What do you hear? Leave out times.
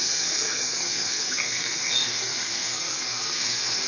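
Kitchen tap running steadily into a stainless steel sink, the water splashing over a puppy's wet coat as it is rinsed by hand.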